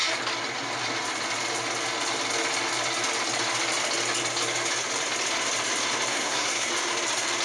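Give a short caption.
Lodge & Shipley 14-inch geared-head engine lathe running, with a steady mechanical whine of gears and spindle.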